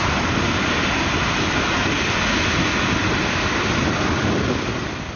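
Two BLS Re 465 electric locomotives running past coupled together, a steady rushing noise with wind on the microphone, which drops away sharply near the end.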